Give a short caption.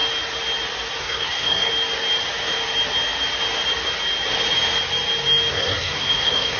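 2-in-1 stick vacuum cleaner running steadily as it is pushed over the floor, a high whine and a lower hum over the rush of air.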